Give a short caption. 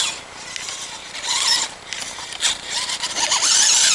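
Traxxas 1/16 Summit radio-controlled truck's electric motor and gears whining in bursts as it is driven, the pitch rising and falling with the throttle.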